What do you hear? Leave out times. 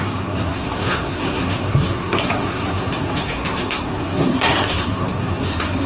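Chalk on a chalkboard: a string of sharp taps and clicks as numbers and tick marks are written.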